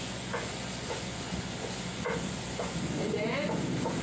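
Shrimp sizzling in a frying pan, stirred with a wooden spatula, with a few short sharp clicks of the spatula against the pan.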